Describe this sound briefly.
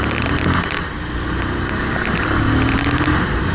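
Motorcycle running at low speed, a steady low engine hum with scattered clicks and rattles.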